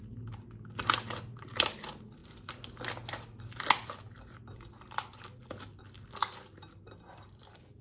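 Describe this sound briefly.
Slime being squeezed and worked by hand.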